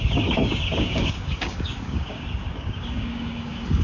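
A brooder full of chicks about two weeks old peeping continuously in a dense high-pitched chorus that fades out about halfway through.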